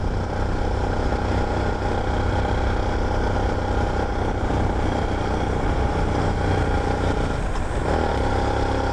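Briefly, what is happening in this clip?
Motorcycle engine running steadily under way.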